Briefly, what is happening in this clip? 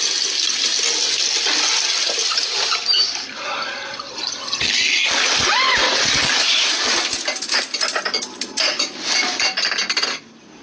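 Water rushing and splashing in a bathroom.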